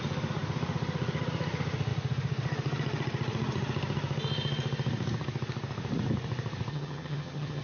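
A small engine running steadily at idle, a low, evenly pulsing hum. A brief high chirp comes about halfway through.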